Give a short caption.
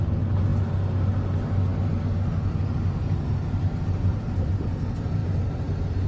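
Steady road and engine noise heard inside a pickup truck's cab at highway speed: a constant low hum under an even rush of tyre and wind noise.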